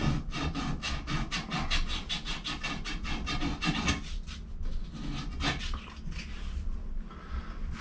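Sandpaper rubbed back and forth on the freshly cut and deburred end of a copper water pipe, cleaning and smoothing it for the fitting. There are quick, even strokes for about four seconds, then a pause, one stroke, and a few more near the end.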